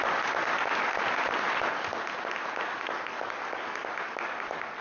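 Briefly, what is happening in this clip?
An audience applauding after a talk, many hands clapping at once.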